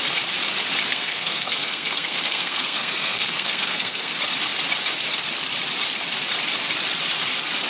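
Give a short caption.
Hail and heavy rain pelting the ground and pavement in a dense, steady hiss.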